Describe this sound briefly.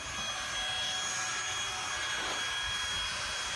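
Leaf blower running steadily with a high whine and a rush of air, blowing dust out of a pickup truck's cab.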